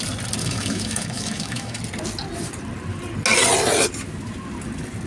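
Pot of basmati rice boiling in water, bubbling steadily. About three and a half seconds in comes a sudden loud noise lasting about half a second.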